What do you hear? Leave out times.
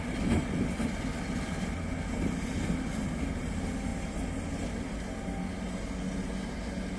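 Locomotive passing slowly on the station tracks.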